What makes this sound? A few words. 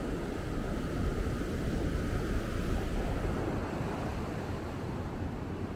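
ocean surf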